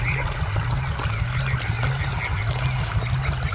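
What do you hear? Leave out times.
Water from a hose pouring steadily into a flooded armadillo burrow, a continuous low gurgling. Short high trills sound a few times behind it.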